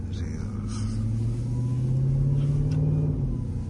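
Jeep Grand Cherokee Trackhawk's supercharged 6.2-litre V8 heard from inside the cabin, its pitch rising steadily for about three seconds under light acceleration, then dropping away as the throttle eases.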